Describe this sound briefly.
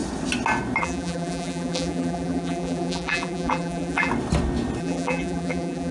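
Scattered light clinks and taps of a wooden spatula scraping heavy cream out of a glass measuring cup over a soup pot.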